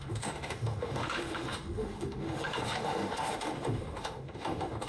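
Old Tecumseh four-stroke engine turned over slowly by hand, giving irregular mechanical clicks and ratcheting as the crankshaft goes round. Its compression feels weak to the mechanic.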